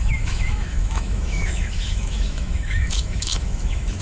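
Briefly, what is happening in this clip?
Small birds chirping and twittering in short calls throughout, over a low steady rumble.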